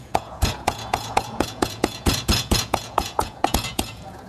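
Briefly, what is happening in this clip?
Wooden pestle pounding garlic in a stainless steel bowl.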